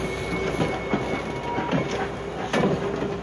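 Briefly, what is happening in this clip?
Wooden passenger coaches rolling away over jointed track, their wheels clacking irregularly over the rail joints on a steady rumble.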